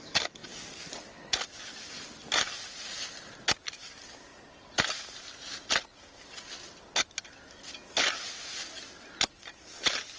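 Sharp knocks and crunches on dry ground and leaf litter, roughly once a second and unevenly spaced, with scraping and crackling between them, as dry soil and litter are worked around grub holes at the foot of a tree.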